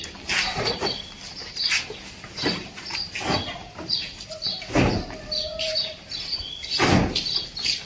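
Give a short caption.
Irregular thuds and knocks, about eight of them, as cooking oil containers are loaded and stacked into a vehicle, with birds chirping.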